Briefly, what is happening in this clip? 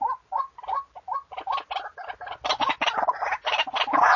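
White-breasted waterhen calling.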